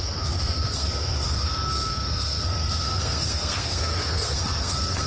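Steady insect chorus: crickets trilling in one continuous high-pitched band, over a low rumble, with a few faint clicks.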